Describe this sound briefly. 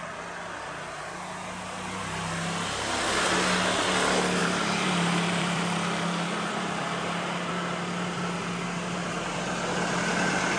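Road traffic passing close by.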